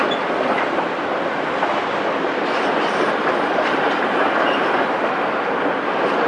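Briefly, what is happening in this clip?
CAT 374F excavator travelling over demolition rubble on its steel crawler tracks: a steady rattling clatter of the track chains over the diesel engine.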